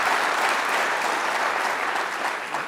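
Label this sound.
applause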